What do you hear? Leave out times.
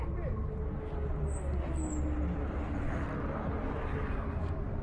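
Busy outdoor boardwalk ambience: voices of passers-by over a steady low rumble.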